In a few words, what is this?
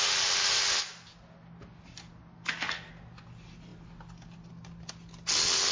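electric ratchet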